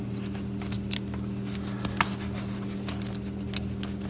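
Small scattered metallic clicks of Glock trigger bar and trigger-housing parts being handled and fitted together in the fingers, over a steady low hum.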